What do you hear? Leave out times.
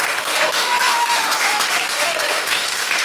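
Audience applauding steadily, a dense stream of hand claps that neither builds nor fades.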